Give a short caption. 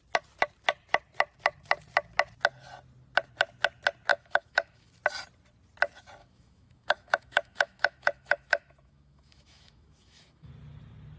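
Kitchen knife slicing mushrooms on a wooden cutting board.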